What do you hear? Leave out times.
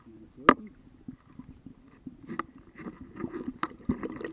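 Water gurgling and sloshing in uneven surges around a submerged camera, heard from underwater, with many irregular sharp clicks and knocks.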